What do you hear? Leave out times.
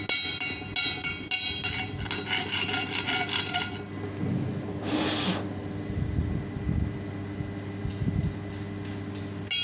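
Chipping hammer striking steel to knock slag off fresh arc-welded seams.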